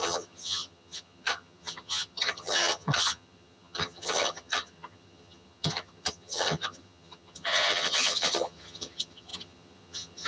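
Paper and plastic sheet being handled on a cutting mat: irregular rustles, scrapes and crinkles, each short, with one longer rustle about two-thirds of the way through and a few sharp clicks.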